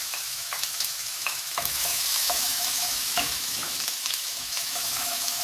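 Sesame oil sizzling in a wok as chopped ginger and garlic fry in the tempering of mustard seeds, fennel and dals, with sharp crackles and pops throughout. A wooden spoon stirs the pan, and the sizzle swells about two seconds in.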